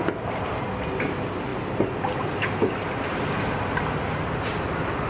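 Wooden pestle pounding and mashing wet fish chili paste in a large metal bowl, with irregular knocks over steady background noise.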